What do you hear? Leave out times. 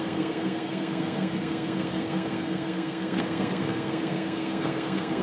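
Steady cockpit noise of a Cessna Citation Excel business jet on its landing run on a wet runway: twin turbofan engine and airflow noise with a steady low hum.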